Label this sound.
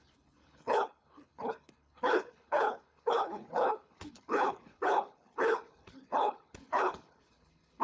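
dog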